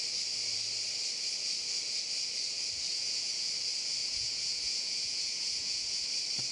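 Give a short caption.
A dense chorus of crickets chirping, a steady, unbroken high-pitched trilling that never lets up.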